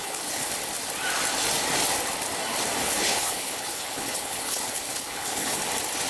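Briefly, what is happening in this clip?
Stick-welding arc from a repaired Rhino 160 inverter welder.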